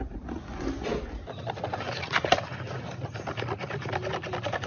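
Hand metal snips cutting through a stiff fibre gasket sheet (the asbestos-type gasket paper): a fast crackle of small crunching clicks, with one sharper snap about two seconds in.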